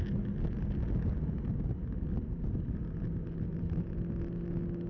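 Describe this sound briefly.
Mazda MX-5 race car's four-cylinder engine heard from inside the open cabin, running hard at track speed with wind and road noise.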